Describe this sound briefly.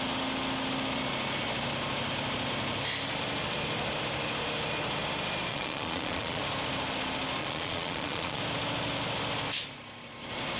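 2016 Mack MRU613 front-load garbage truck's engine running under hydraulic load while the front lift arms are lowered and raised, its pitch rising and falling as the arms work.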